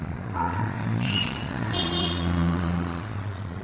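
Outdoor urban background: a steady low rumble of distant road traffic, with a few brief high-pitched sounds in the first half.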